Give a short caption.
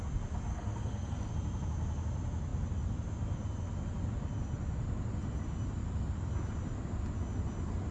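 Steady low outdoor rumble.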